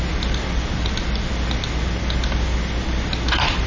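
A few faint computer mouse clicks, with one sharper click near the end, over a low steady hum.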